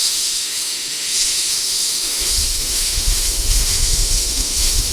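Brown trout fillet sizzling as it fries in butter in a cast-iron skillet, a steady high hiss. From about two seconds in, a low rumble joins underneath.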